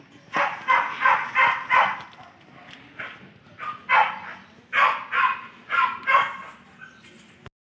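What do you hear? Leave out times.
A dog barking repeatedly, in short runs of barks with pauses between them.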